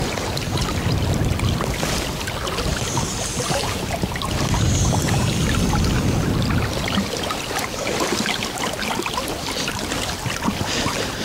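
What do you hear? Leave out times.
Small waves faintly lapping and trickling against shoreline rocks, with wind gusting on the microphone several times as low rumbles.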